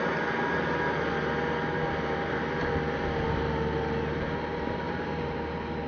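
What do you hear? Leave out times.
Small farm tractor's engine running steadily under load as it ploughs through deep mud.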